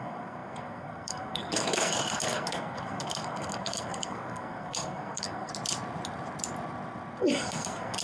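A bunch of wooden paintbrush handles clicking and clattering together as they are handled, in scattered sharp clacks with a dense burst about one and a half seconds in. Near the end comes the loudest clatter, together with a short falling squeak.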